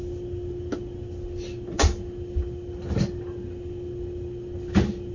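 Four sharp knocks and clunks of kitchen things being handled, the loudest about two seconds in, over a steady hum.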